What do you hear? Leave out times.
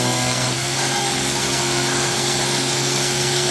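Zubr electric garden branch shredder running steadily.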